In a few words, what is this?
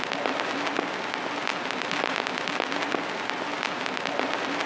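hand mixer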